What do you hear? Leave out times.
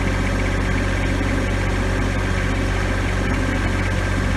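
Tractor engine running steadily under way, with no change in speed or pitch.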